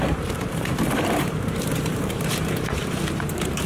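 Clicks and knocks from a plastic ride-on toy excavator being handled and shifted on concrete, with a short rushing noise about a second in.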